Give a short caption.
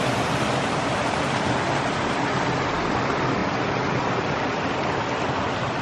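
Waterfall: water pouring and splashing in a steady, unbroken rush.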